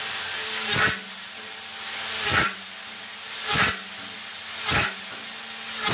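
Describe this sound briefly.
4-inch angle grinder fitted with a 13 mm drill chuck on a converter nut, running at high speed while drilling a steel channel.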